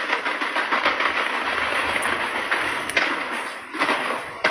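Aerial fireworks crackling: a dense, rapid string of small pops. It eases briefly about four seconds in, then picks up again.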